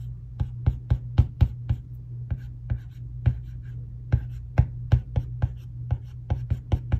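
Apple Pencil tip tapping and stroking on the iPad's glass screen: a quick, irregular run of light clicks, about three a second.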